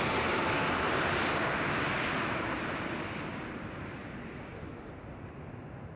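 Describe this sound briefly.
Engines of a wide-body jet airliner passing close by.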